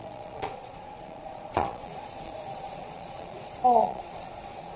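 A metal cooking pot being scrubbed by hand at the sink: a steady rubbing, with two light knocks about a half and one and a half seconds in.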